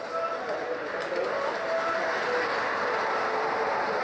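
Steady outdoor background noise with faint, scattered distant voices.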